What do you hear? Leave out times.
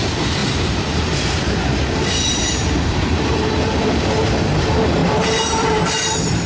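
Freight cars of a CSX train rolling past, a steady rumble of steel wheels on rail.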